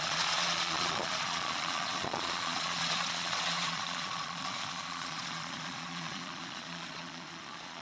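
Yamaha 130 hp V4 two-stroke outboard running under way: a steady engine note over the rush of churned water and wind, easing off slightly in loudness over the seconds.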